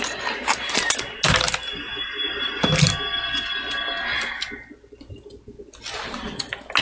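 Foil MRE pouch being snipped with scissors and pulled open by hand: a run of faint crinkles and clicks with two sharper cracks about one and two and a half seconds in, a brief pause about four and a half seconds in, then more crinkling.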